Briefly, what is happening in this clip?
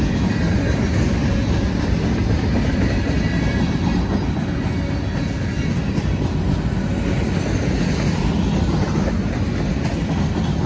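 A CSX mixed freight train's boxcars, flatcars and covered hoppers rolling past close by: a loud, steady rumble of steel wheels on the rails.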